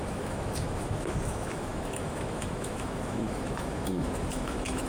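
Scattered small clicks and crackles of fingers splitting dried petai pods and picking out the beans, with some chewing. The sharpest click comes about half a second in.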